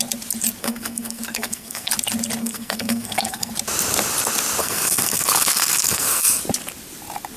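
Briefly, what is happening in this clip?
Vegetables being packed by hand into an earthenware jar: cucumber strips and garlic cloves knocking and rustling as they go in, with many small clicks.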